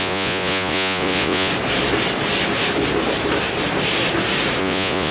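Whiteboard eraser wiping a marker-covered whiteboard in quick, repeated back-and-forth rubbing strokes, several a second.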